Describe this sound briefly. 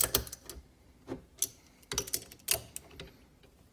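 Clicks and taps of a Hurst short throw shifter's metal and plastic parts being handled and fitted together by hand.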